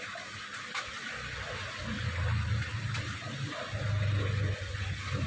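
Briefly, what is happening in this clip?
Steady running and splashing of aquarium water from the tank's filter circulation.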